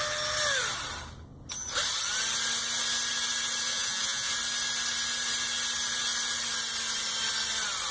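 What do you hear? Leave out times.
DeWalt cordless drill running in reverse to bore a 3/32-inch pilot hole through a rubber 3D-printer timing belt. The motor whine rises as the trigger is squeezed and falls at each release, in three runs.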